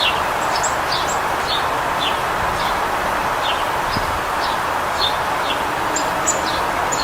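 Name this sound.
birds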